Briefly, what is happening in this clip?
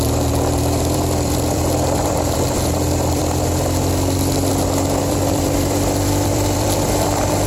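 BMW R1200GS boxer-twin engine running under way at a steady pitch, over a rush of wind and road noise.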